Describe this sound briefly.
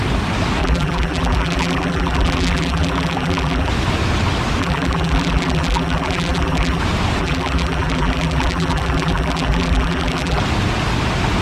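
Steady rushing water, an even unbroken noise.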